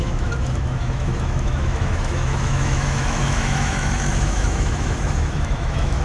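Motor vehicle engine and road noise heard from inside the cab while driving at a steady speed: a steady low drone with tyre and wind hiss over it.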